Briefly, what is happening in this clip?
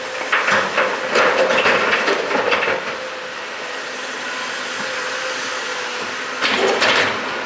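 Diesel engines of a Cat hydraulic excavator and articulated dump truck running steadily, with a constant whine. Rock crashes and clatters into the truck's steel dump bed as the excavator unloads its bucket.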